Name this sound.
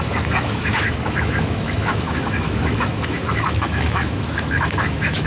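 duck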